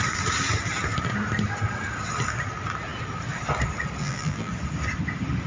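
Outdoor rural ambience: a low steady rumble on the microphone, with a faint steady high tone and a few short, faint bird chirps in the second half.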